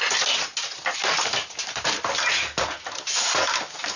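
Irregular knocks and clatter of a cedar-framed chicken-wire cage being carried and handled.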